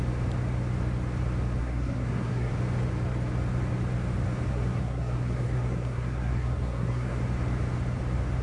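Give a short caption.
Piston engine and propeller of a single-engine light aircraft droning steadily, heard from inside the cabin on approach to landing.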